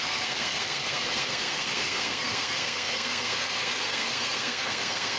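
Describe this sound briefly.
Band sawmill blade cutting lengthwise through a teak log: a loud, steady, hissing saw noise with the machine running underneath.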